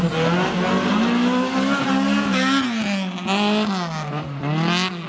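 Four-cylinder engine of a Honda Civic hatchback rally car revving hard. Its pitch rises and drops several times as the driver accelerates and lifts off through the tight turns of a roundabout.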